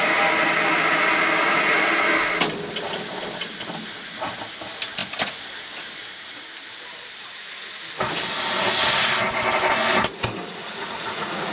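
Steam hissing from a standing steam locomotive around its cylinders and running gear. The steady hiss drops to a quieter one about two seconds in, with a few light clicks, then swells again about eight seconds in, with a brief sharp burst of hiss and a short drop before it settles loud and steady near the end.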